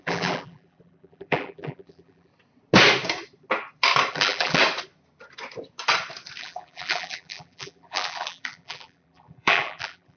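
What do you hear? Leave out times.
Plastic shrink-wrap and cardboard packaging of a sealed hockey card box being torn open and crinkled, in short irregular spells of rustling with a couple of sharp knocks.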